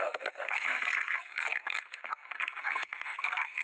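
Seawater splashing and churning around a GoPro camera as it goes under and breaks the surface, a dense wash of water noise full of small crackles and knocks.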